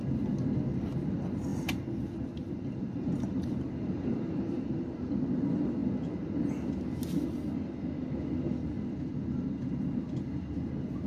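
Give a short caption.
Passenger train running on the rails: a steady low rumble with a few sharp clicks from wheels over rail joints.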